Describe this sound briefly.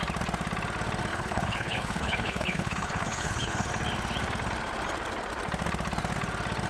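Steady engine-like running sound of a miniature tractor driving.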